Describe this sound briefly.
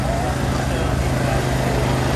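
An engine running steadily at idle, a low even hum, with voices and a few sharp clicks over it.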